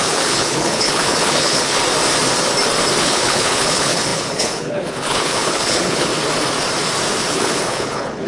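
A steady hiss with no clear pitch or rhythm, dipping briefly about four and a half seconds in.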